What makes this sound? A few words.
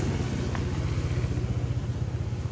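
engine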